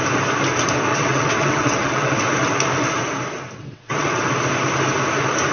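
Rain-sound ambience track: a steady, even hiss with faint ticks, fading out for a moment about three and a half seconds in and cutting straight back in.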